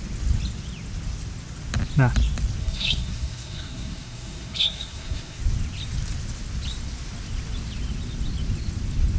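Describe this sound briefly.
Low, continuous rumble of a volcanic rockfall and pyroclastic flow sliding down the volcano's slope, heard from a distance.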